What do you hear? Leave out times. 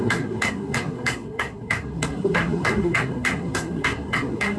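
Hand hammer striking red-hot steel on a small anvil, forging it into a leaf shape.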